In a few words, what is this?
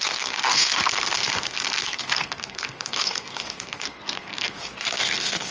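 foil wrapper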